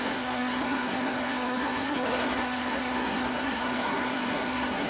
Madeley, Telford and Wrekin, UK - Central ambience near build area
Harmonically beautiful and complex factory ambience. Recorded with Roland R-26 using two of the built in microphones in XY configuration. Industrial sized 3D printers work night and day producing ever-changing products in a vast hangar style space.